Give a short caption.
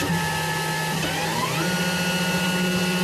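DaVinci 1.0 3D printer's stepper motors whining as the print head moves through its extruder-cleaning routine. The pitch steps between several steady tones.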